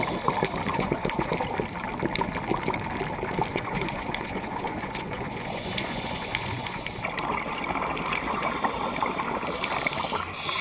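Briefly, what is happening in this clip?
Underwater scuba sounds: a diver breathing through a regulator, with a short hiss on the in-breath and long stretches of bubbling gurgle as exhaled air escapes.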